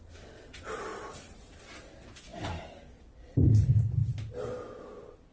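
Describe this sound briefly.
Heavy breathing from exertion.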